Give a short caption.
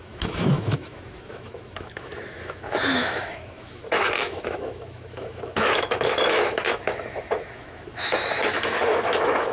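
Small plastic toys and toy dishes being handled and set down on a wooden floor: scattered clicks and clatters with a few longer rustling scrapes.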